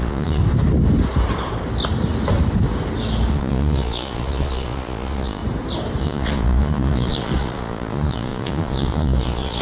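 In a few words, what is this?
clang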